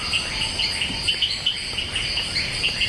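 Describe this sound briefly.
Outdoor insect chorus.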